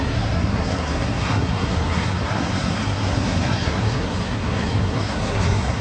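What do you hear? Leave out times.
Freight locomotive air horn, several notes at once.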